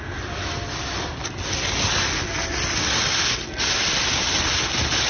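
Thin plastic produce bag rustling and crinkling as a bundle of asparagus inside it is handled. It grows louder after the first second or so, with a few sharp crinkles, the sharpest near the end.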